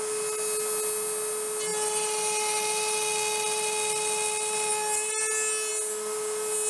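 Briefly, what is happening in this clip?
Table-mounted router running with a steady high whine.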